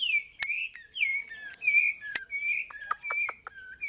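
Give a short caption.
Chinese hwamei singing vigorously: long, varied runs of rapid, sliding whistled notes repeated in quick series.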